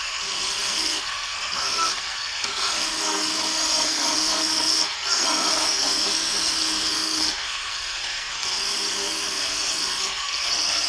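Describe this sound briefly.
Angle grinder grinding spring steel from an old leaf spring. Its whine wavers in pitch, with several brief lulls.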